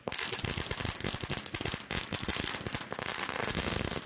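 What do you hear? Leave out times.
A 1000-shot firecracker string (Fireevent / Red Lantern Celebration Cracker) going off: a dense, rapid, continuous crackle of bangs.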